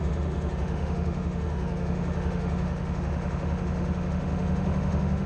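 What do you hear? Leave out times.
Mercedes-Benz MB Trac 800 tractor's diesel engine idling steadily, heard first from inside the cab.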